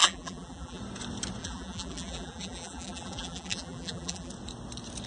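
Light handling noises from a spool of copper desoldering braid and its loose end being handled: scattered small ticks and rustles, with one brief sharper rustle just after the start, over a low steady hum.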